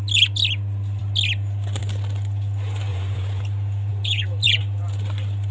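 Budgerigars giving short, falling chirps: a pair about half a second in, one more a second later, and another pair near the end, over a steady low hum.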